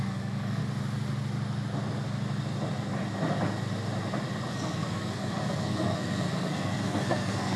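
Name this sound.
truck engine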